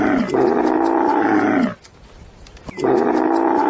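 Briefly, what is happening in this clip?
Dromedary camel calling.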